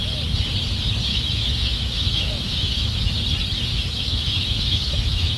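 Steady background ambience: a constant high hiss over a low rumble.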